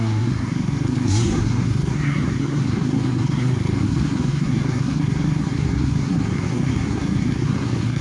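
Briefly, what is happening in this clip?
Suzuki Jimny off-roader's engine revving up and down again and again as it works through deep mud, with a few sharp knocks along the way.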